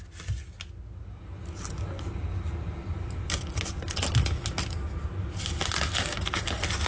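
A small packet being handled and torn open: quiet crinkling and tearing in clusters of short crackly clicks, loudest about halfway through and again near the end.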